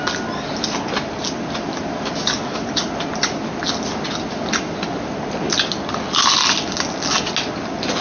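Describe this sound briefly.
Crispy breaded fried chicken being torn by hand, bitten and chewed close to the microphone: a steady string of crisp crunches.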